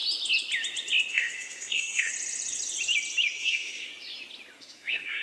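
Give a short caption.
Birds chirping and singing: many short overlapping calls, trills and rising and falling whistles.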